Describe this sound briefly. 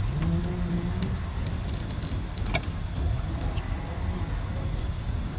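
Insects trilling steadily at one high pitch, with scattered sharp clicks.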